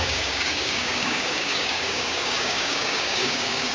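A splash as a fish is tipped out of a landing net into the pond, followed by a steady rush of flowing water.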